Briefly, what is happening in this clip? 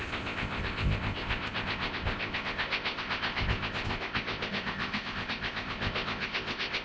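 Two double-headed Victorian Railways steam locomotives, R-class Hudson R711 and K-class K183, working hard up a steep 1 in 48 grade. Their exhausts make a fast, even run of chuffs.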